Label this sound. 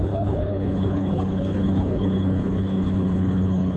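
jet ski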